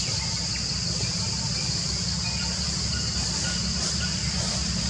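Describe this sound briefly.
Steady high-pitched drone of insects in the forest, with a low rumble underneath and a few faint clicks.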